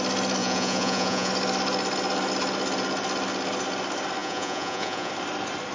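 Milling machine running with an end mill cutting a corner out of rectangular hollow-section tube: a steady, even machine hum that eases slightly in level toward the end.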